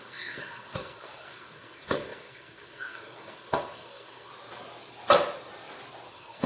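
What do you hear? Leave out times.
A pestle pounding boiled, mashed bananas in a stainless-steel pot for nilupak.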